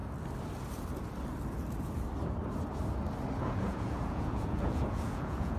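Road traffic on a city street: a steady rumble of passing cars.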